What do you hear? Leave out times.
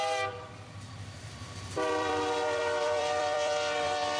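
Air horn of a Union Pacific diesel locomotive leading a freight train, sounding in blasts.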